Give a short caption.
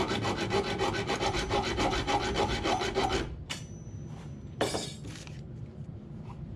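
A cordless drill-driver whirs and winds down as it drives a screw into a metal bolt latch.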